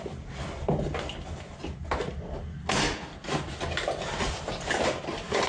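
Hands working at the cable ties that hold an RC truck in its cardboard box: rustling plastic and scattered light clicks and knocks, with a sharp loud click about two and a half seconds in.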